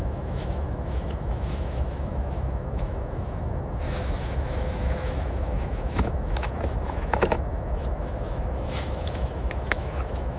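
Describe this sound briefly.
Steady, high-pitched chorus of crickets in the grass, over a low rumble.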